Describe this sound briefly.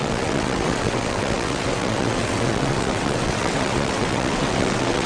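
Propeller wash of the ferry Queen of Oak Bay churning the water beside the hull as the ship manoeuvres at its berth: a steady rush of turbulent water, with wind buffeting the microphone.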